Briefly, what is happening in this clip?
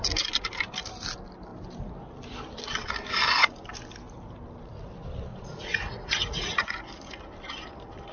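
Irregular scrapes and rubs close to the microphone from a climber moving up rock.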